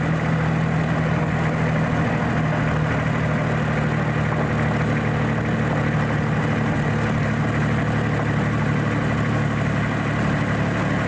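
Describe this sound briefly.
Engine of a ride-on miniature railway locomotive running steadily under way, a constant hum.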